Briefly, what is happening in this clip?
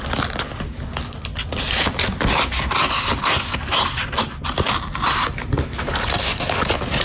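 Knife blade slitting and tearing along the paper edge of a manila envelope: a run of irregular scratchy rips and clicks, with paper crinkling as the envelope is handled.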